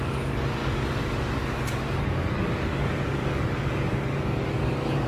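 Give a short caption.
Steady sound of a car driving: a low engine hum under tyre and road noise.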